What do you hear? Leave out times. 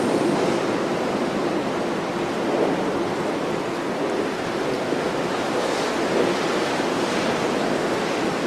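Steady rush of churning water from a large motor yacht's wake and bow wash, with its hiss swelling now and then.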